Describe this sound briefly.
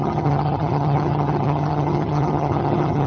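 Motorcycle engine running at a steady low speed as the bike climbs a rough, broken concrete track.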